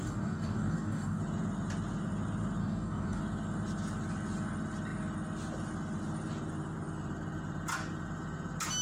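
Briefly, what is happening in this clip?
Tyne and Wear Metro train running along the line, heard from inside the carriage: a steady low rumble of wheels and running gear, with a few sharp clicks from the track.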